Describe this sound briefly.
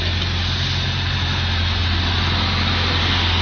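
Hyundai i30's 2.0-litre G4NC four-cylinder engine idling in Park, heard from inside the cabin as a steady low hum.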